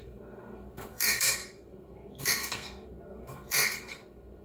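A kitchen knife slicing through a cucumber onto a cutting board: three crisp chops a little over a second apart, the first a quick double.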